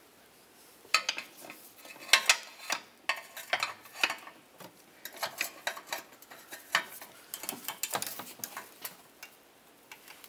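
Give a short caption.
Hand ratchet clicking in quick runs as the 18 mm bolt on the transfer case bracket is loosened and backed out, with the socket and long extension clinking against metal.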